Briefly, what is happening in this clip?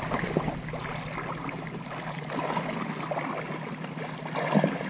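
Shallow sea water lapping and sloshing.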